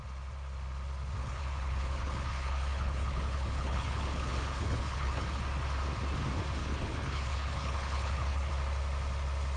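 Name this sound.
tractor engine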